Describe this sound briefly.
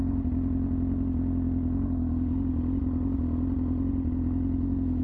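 Yamaha R6 inline-four sport bike with an SC Project aftermarket exhaust, running under way at a steady, unchanging engine pitch.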